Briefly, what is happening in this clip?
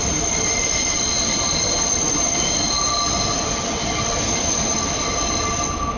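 Electric suburban trains moving slowly through curved track.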